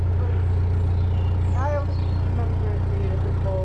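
Narrowboat engine running steadily, a deep even hum with no change in speed.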